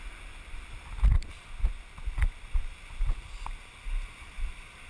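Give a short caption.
A steady haze of surf and wind.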